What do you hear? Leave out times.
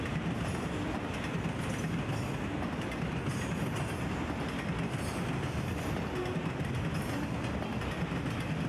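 Freight train cars, autoracks and boxcars, rolling past: a steady noise of steel wheels on rail with frequent light clicks.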